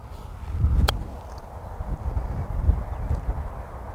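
A golf club clips the ball once in a short chip shot, a single sharp click about a second in. Low wind rumble on the microphone throughout.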